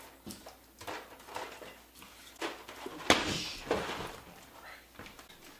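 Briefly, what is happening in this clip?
Rustling and knocking as packaged food, among it a crinkly plastic snack bag, is crammed into a clear plastic box. It comes as a string of irregular short noises.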